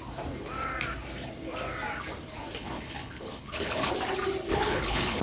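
Low, steady background noise with a few faint short chirps, then two sharp, loud knocks near the end.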